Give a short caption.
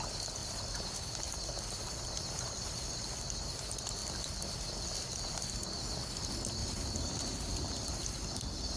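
A night chorus of insects keeps up throughout: a steady high shrill and a very high, fast-pulsing trill.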